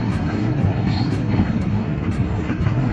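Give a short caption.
A freight train of boxcars rolling past, with steady rumbling and the wheels clicking over the rail joints.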